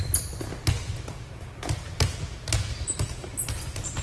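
Volleyballs being struck and bouncing on the indoor court floor: a run of sharp smacks and thuds about two a second, with a few short high squeaks near the end.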